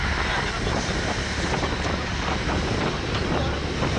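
Wind buffeting the microphone over the steady running of a motorboat's engine and the rush of its wake.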